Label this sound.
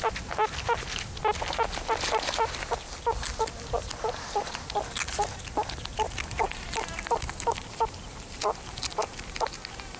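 meerkat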